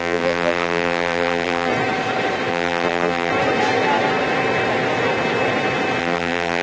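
Steady hum of an idling vehicle engine with faint, indistinct voices of people nearby.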